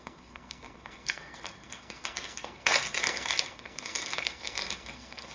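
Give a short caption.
A sharp tap as a baitcast reel's side plate is set down on a table.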